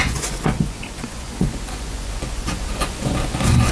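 A thin, hawk-nosed curved carving knife of high-speed steel cutting curved lines into a wooden board: a few short, irregularly spaced snicks and scrapes of the blade in the wood.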